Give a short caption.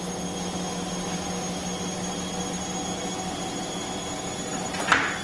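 A steady low hum with a hiss over it.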